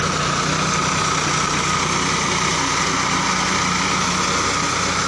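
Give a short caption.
Tractor diesel engine running steadily while it pulls a rotary tiller through wet paddy mud.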